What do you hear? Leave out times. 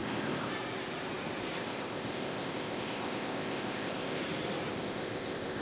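Steady, unbroken high-pitched drone of insects in the surrounding forest.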